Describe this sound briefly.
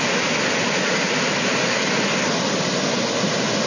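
Steady rushing of a wide 15-foot waterfall pouring into the pool below, with no breaks.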